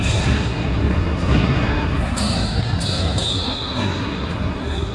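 Futsal play on an indoor sports-hall court: ball kicks and running footsteps, with shoes squeaking on the court floor a few times around the middle, over players' voices in the echoing hall.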